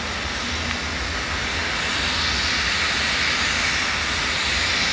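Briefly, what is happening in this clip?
Shay No. 5, a geared steam locomotive, working slowly along the track: a steady low rumble under a rush of steam and exhaust.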